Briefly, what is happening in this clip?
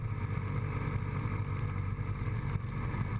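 Steady engine and road noise of a moving road vehicle, with the engine's low hum rising and falling slightly in pitch.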